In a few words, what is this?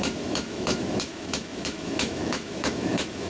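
hammer on anvil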